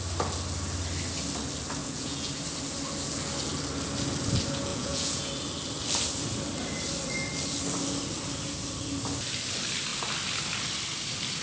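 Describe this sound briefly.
Water spraying from a garden hose onto a wet tiled floor.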